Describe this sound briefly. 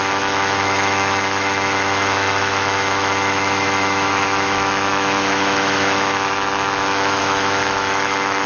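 Moster 185 single-cylinder two-stroke paramotor engine and propeller running steadily at cruise power in flight, holding an even pitch.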